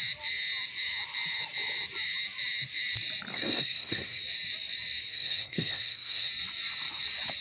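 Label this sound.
cicadas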